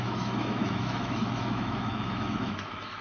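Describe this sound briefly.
Maimeite mini portable washing machine running its wash: the motor hums steadily and the pulsator churns the soapy water in the tub.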